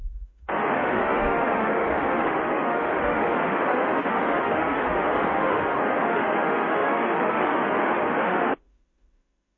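Steady hiss of radio static from the ground station's amateur-radio receiver with no station coming through. It starts about half a second in and cuts off suddenly near the end: the ISS downlink has faded out at loss of signal.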